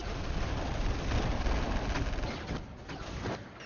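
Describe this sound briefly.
A volley of gunfire from a line of gunmen firing at once.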